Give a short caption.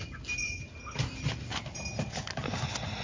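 Footsteps and rustling from a handheld phone being carried, with many short knocks and a few brief high chirps.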